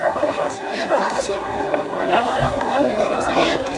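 Several people talking at once: a babble of overlapping voices in which no single speaker stands out.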